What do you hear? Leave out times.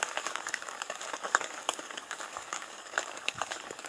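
A red deer stag roaring in the rut: two long roars and a short one.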